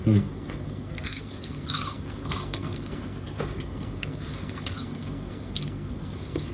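A person biting and chewing fried tofu with raw bird's eye chili close to the microphone, with a few short sharp crunches spread through. A steady low hum runs underneath.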